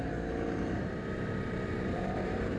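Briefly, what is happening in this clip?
Yamaha Grizzly 700 ATV engine running under way, its pitch rising and falling again and again as the throttle opens and eases off.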